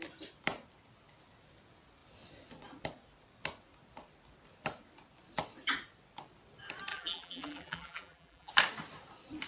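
Lock pick and tension wrench working the pins in a small Squire padlock's keyway: irregular sharp metallic clicks and light scrapes, the loudest click about eight and a half seconds in.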